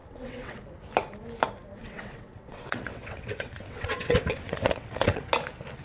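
Hands kneading onion-and-flour dough in a stainless steel bowl: soft squishing and pressing, with sharp metallic clinks and knocks against the bowl that come thicker and faster from about halfway.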